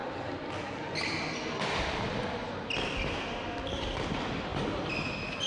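Racket-sport rally in a sports hall: sharp racket hits about once a second, with short high squeaks of sports shoes on the court floor between them.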